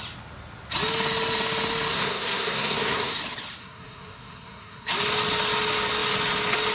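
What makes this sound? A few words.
electric motor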